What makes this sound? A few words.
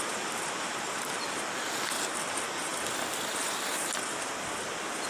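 echidna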